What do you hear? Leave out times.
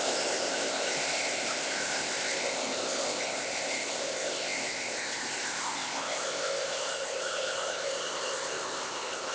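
Handheld hair dryer running steadily, blowing air onto a wet dog's coat.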